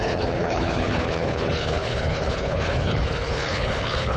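de Havilland Chipmunk's four-cylinder Gipsy Major piston engine running steadily as the propeller trainer flies past.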